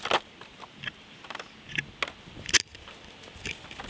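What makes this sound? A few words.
plastic jug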